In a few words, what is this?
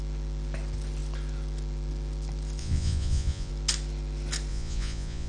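mains hum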